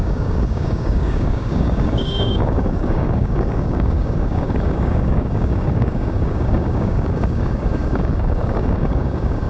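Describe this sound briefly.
Wind buffeting the microphone over the steady road and engine noise of a moving two-wheeler.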